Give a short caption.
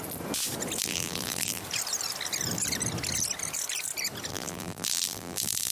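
Shooting-range audio fast-forwarded about tenfold: the voices and rifle and pistol fire of the drill come out as a rapid jumble of high-pitched squeaks, chirps and clicks.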